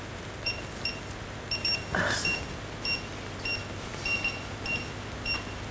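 Card payment terminal keypad giving short, faint, high beeps at uneven intervals, about a dozen in all, as the PIN is keyed in and the payment is processed.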